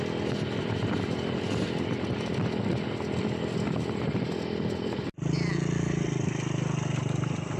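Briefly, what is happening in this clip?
Small motorcycle engine running steadily while riding.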